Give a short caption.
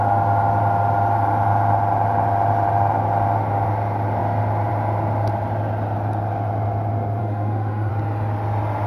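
Steady hum of tyre-shop machinery.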